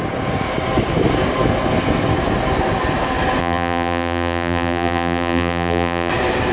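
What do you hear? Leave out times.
Diesel locomotive hauling a container freight train past, engine and wagons running with a steady noise and a few faint held engine tones.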